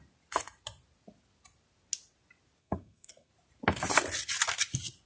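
Paper inserts from a CD case being handled: a few soft clicks and taps, then about a second of paper rustling from about four seconds in.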